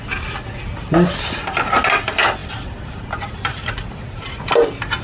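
Chrome side cover of a Kawasaki Vulcan 900 clinking and scraping against the bike's frame as it is fitted by hand: a cluster of light metal clicks about one and a half seconds in, and one sharp clink near the end.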